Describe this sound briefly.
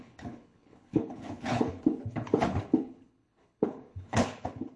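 Steel safe deposit box drawers being pulled out and rummaged through, with irregular metal clanks, rattles and scrapes of sheet steel throughout.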